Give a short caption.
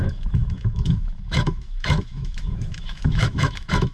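Footsteps and jostling gear making irregular knocks and thuds, over a rumble of the camera moving, as an airsoft player walks and jogs.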